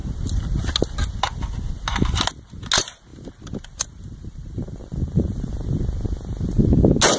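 A single 5.56 mm rifle shot from a 20-inch-barrel AR-15-pattern rifle firing an M855A1 round, loud and sharp, near the end. A fainter sharp crack comes about two and a half seconds in.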